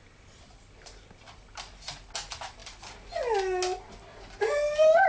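Rottweiler crying at being left alone. A run of short sharp sounds is followed about three seconds in by a falling whine, then near the end by a long, loud, wavering howling cry.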